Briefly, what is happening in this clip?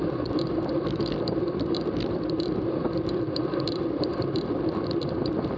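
Steady rumble of wind and tyre noise on a camera mounted on a road bicycle riding at speed in a racing bunch, with many small clicks and rattles over the road surface.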